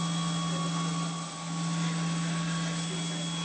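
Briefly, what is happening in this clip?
Syil X7 CNC milling machine running a contour cut in aluminium under flood coolant.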